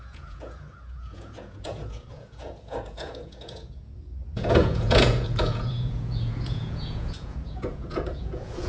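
Rusty screws in a Daisy airgun's steel frame being turned out with a socket driver: faint clicks and squeaks at first, then louder scraping creaks about four and a half seconds in.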